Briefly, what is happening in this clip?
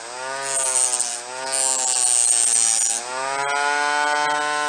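Dremel rotary tool running with a polishing bit pressed against the chrome spout of a soap dispenser pump. The motor's whine sags in pitch and recovers several times as the bit is pushed onto the metal, with bursts of high hissing rub from the bit on the surface.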